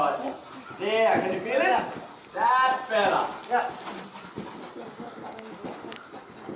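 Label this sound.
voice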